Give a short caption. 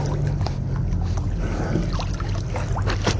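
Miniature schnauzer paddling through swimming-pool water: soft lapping and small, irregular splashes from its paws, over a steady low hum.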